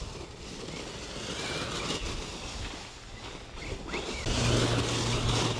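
Losi Lasernut RC rock racer's electric drivetrain whirring as it drives over dry leaf litter, with the tyres rustling through the leaves. It gets louder about four and a half seconds in.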